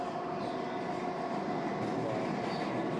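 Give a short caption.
Inside a moving CPTM Série 2000 electric multiple unit.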